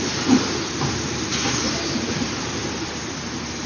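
Steady hiss of a running shrink-wrapping packaging line for bottled water (heat-tunnel blowers and conveyors), with a few brief knocks from the packs and machine parts.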